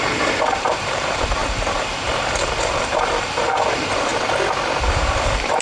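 Dell XPS 15 2-in-1 (9575) laptop's cooling fans running steadily at about 40% speed, a soft even hiss that sounds quite reasonable. A few faint taps come from a finger working the touchscreen.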